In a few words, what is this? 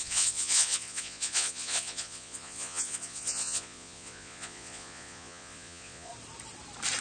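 biscuit wrapper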